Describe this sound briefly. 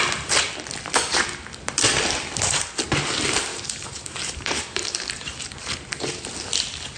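Hands squishing, stretching and kneading a large glossy glitter slime, giving sticky squelches and sharp pops as trapped air bursts.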